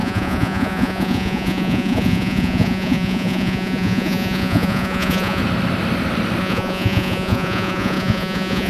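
A steady, low engine drone that holds the same pitch throughout.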